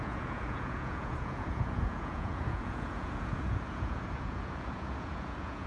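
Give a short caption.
Outdoor ambience: wind buffeting the microphone in gusts over a steady low hum of engines or traffic.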